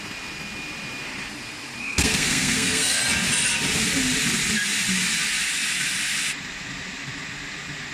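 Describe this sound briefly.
Steady machinery noise of a running plastic foam board extrusion line: a hiss with a thin high whine over a low hum.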